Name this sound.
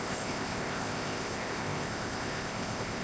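rain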